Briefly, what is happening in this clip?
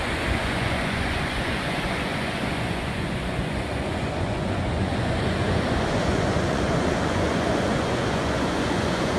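Ocean surf breaking on a beach: a steady, even rush of waves, with some wind on the microphone.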